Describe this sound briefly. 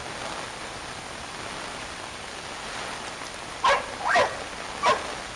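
Heavy rain pouring onto floodwater, a steady hiss.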